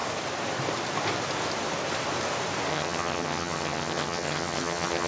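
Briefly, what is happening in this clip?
Steady rush of fast-flowing floodwater in a swollen river.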